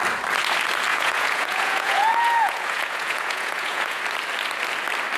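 Audience clapping, starting sharply just after the announcer falls silent and carrying on steadily as dense, overlapping handclaps. About two seconds in, one brief high-pitched tone rises and falls above the clapping.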